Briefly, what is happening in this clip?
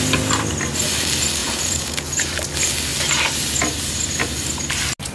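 Soaked rice and its water poured from a bowl into a pot of boiling water.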